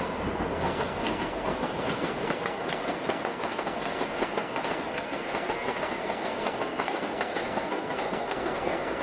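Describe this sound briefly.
New York City subway trains running through elevated stations: a continuous rumble and clickety-clack of wheels over rail joints.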